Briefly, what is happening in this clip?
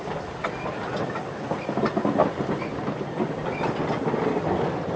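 Three small coupled narrow-gauge steam locomotives rolling slowly, their wheels clicking and clanking over the rail joints.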